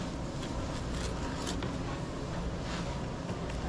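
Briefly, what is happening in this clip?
Scraping and rubbing of kitchen tools on a hard surface.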